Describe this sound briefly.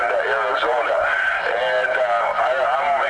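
Ranger RCI-69FFC4 10-meter transceiver's speaker receiving single-sideband voice signals while the frequency is tuned.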